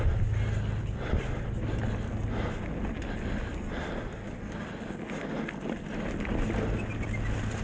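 Retro Norco Bush Pilot mountain bike riding over rough trail: steady wind buffeting on the microphone with tyre and frame rumble, and two sharp knocks from bumps about half a second and a second in.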